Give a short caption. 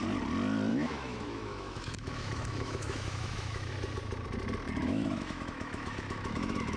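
Dirt bike engine revving up and down under throttle as it is ridden, its pitch rising and falling.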